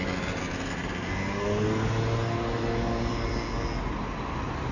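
Road traffic passing close by, with one motor vehicle's engine rising in pitch as it accelerates past, from about one and a half seconds in.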